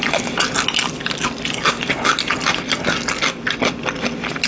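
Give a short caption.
Crispy battered fried chicken being bitten and chewed close to the microphone: repeated sharp crunches of the fried coating, with chewing between them.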